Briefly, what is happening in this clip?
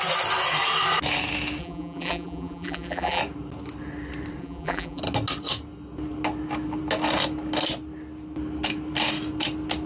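Scattered clicks and knocks of metal parts being handled as a wheel is fitted onto a bench grinder.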